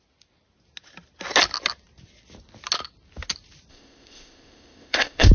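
Metallic clicks and clacks of a Cobray Terminator 12-gauge shotgun being handled, a few sharp knocks spread apart, then a heavier thump with a low thud near the end.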